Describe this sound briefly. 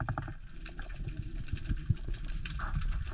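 Underwater noise recorded by a diving camera: a steady wash of water with fine crackling clicks throughout.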